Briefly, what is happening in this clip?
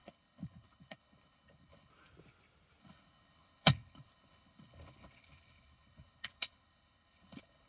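Sharp plastic clicks and knocks from a phone holder being pressed and fitted onto a car dashboard, with faint handling rustle between.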